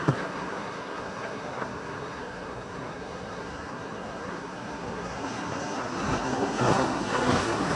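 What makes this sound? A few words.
ocean waves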